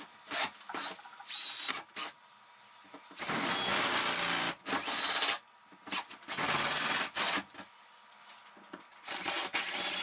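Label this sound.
drill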